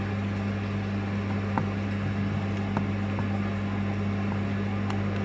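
Samsung WW10N645RBW front-loading washing machine running with a steady low hum and a couple of faint clicks. Near the end a louder, deeper sound comes in as the drum starts its next spin.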